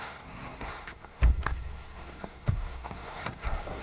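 Cotton quilt block being flipped and handled on an ironing board, with faint fabric rustling, a few light clicks and two soft low thumps, one about one and a half seconds in and one near three seconds in.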